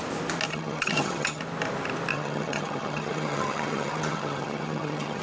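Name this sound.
X-ray machine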